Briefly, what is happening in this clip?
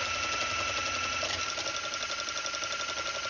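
Hand-held immersion blender running steadily at one speed with a high whine, emulsifying egg yolks and oil into mayonnaise as the oil is trickled in.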